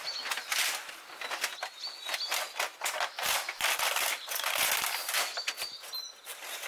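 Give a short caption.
Camping gear being handled and packed in snow: two sharp knocks early on.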